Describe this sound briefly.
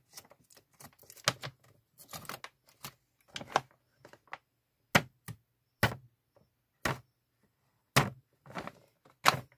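Plastic zip-lock pouch being pressed shut along its zipper track by fingers.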